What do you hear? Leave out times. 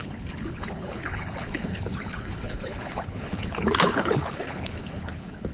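Kayak paddle strokes dipping and splashing in the river, with water trickling off the blades.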